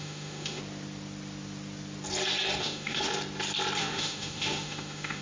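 Water poured from a glass into a blender jar onto chopped tomatoes: a splashing trickle starting about two seconds in and lasting a couple of seconds. A steady low hum runs underneath.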